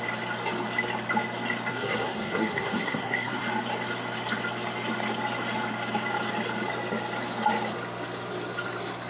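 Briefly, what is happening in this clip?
Steady running and trickling water with a low steady hum from the reef aquarium's pumps and water flow. A few light knocks stand out.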